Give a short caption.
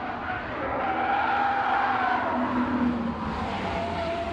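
A camouflaged BMW 4 Series Gran Coupe prototype driving past at speed on a race track.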